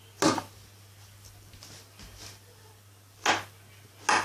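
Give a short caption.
Knife chopping down through kinetic sand onto a hard surface.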